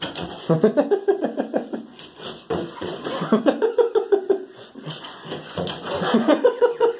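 People laughing in rapid, repeated bursts, with light knocks and scrabbling from a ferret jumping in a bathtub.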